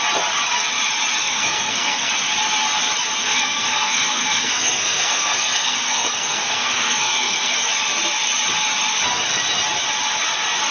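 Sawmill band saw ripping a sengon log lengthwise: a loud, steady, high hiss of the blade cutting through the wood, with the saw's motor and wheels running underneath.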